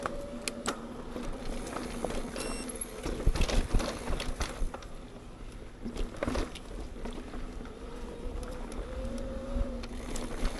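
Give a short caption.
Mountain bike rolling along a dirt trail: a steady tyre hum that drifts up and down in pitch with speed, with frequent clatters and knocks from the bike over bumps and a low rumble of wind on the microphone.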